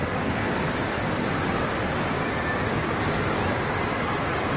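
Steady, loud din of a large, busy indoor amusement hall: a dense wash of crowd and ride noise with no single sound standing out.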